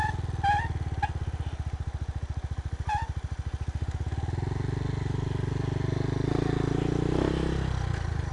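Motorcycle engine running at low speed with an even, rapid pulsing beat, swelling a little in the second half as the throttle is opened.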